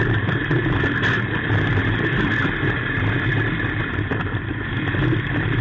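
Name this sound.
car engine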